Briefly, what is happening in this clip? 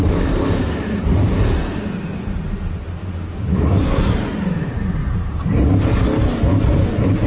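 High-performance car engines revving and accelerating hard.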